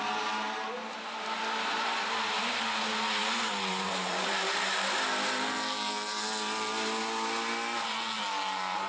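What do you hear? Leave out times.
Race-prepared Alfa Romeo slalom car driven flat out up a twisting mountain road, its engine revving high and falling back over and over with gear changes and lifts for the bends.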